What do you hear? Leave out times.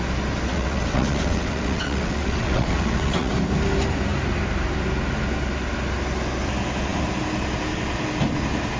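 JCB 215 LC tracked excavator's diesel engine running steadily while its upper structure swings round and the boom and bucket move, the engine note shifting a few times. A few short knocks are heard.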